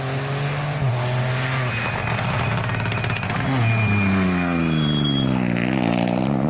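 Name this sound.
rally car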